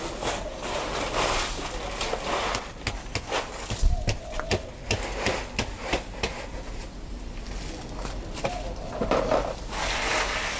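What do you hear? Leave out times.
Coarse sand being scooped and spread by hand over the soil in a large plant pot: scattered gritty scrapes and crackles.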